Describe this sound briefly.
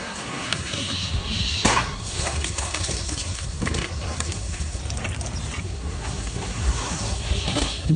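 An African elephant crushing and chewing a whole watermelon: irregular wet crunches and squelches, over a steady low rumble.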